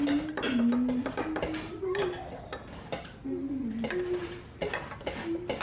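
Dishes and cutlery clinking in a kitchen as tea is made: a run of short clicks and clinks, with high-pitched voices talking over them at times.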